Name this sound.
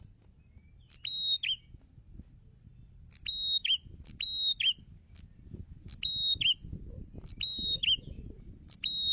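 songbird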